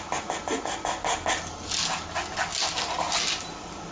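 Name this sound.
pastel pencil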